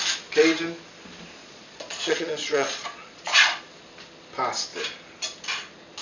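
Metal tongs scraping and clinking against a frying pan as pasta is tossed, in several short strokes with pauses between them, some with a brief ringing squeal.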